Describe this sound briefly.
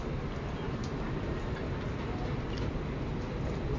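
Heavy rain: a deep, steady rushing noise with scattered sharp ticks of drops.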